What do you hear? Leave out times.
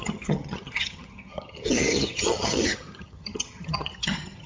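People eating tteokbokki in sauce: wet slurping and chewing in short, irregular bursts.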